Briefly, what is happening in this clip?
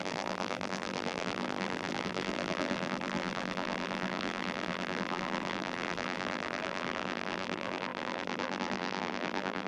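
A steam train hauled by locomotives 41 1144-9 and 1066 passes under heavy steam, giving a loud, steady run of exhaust and running noise.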